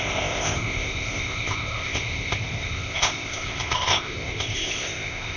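A few light clicks and taps as a plastic car bumper is handled, over a steady background hum.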